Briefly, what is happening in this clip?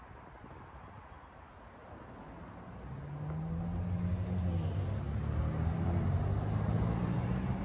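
City street traffic noise.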